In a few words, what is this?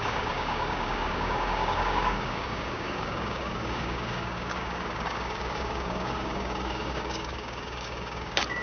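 vehicle engine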